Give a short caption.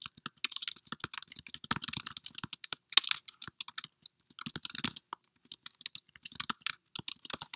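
Typing on a computer keyboard.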